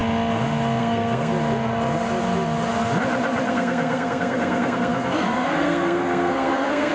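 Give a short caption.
Several autocross race cars' engines running hard on a dirt track.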